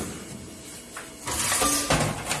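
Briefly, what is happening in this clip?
Plastic mixing bowls being handled and set down.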